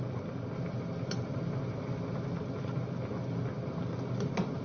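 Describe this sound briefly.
Saucepan of stew vegetables boiling steadily, with a few light clinks of a metal ladle against the pot as the foam is skimmed off.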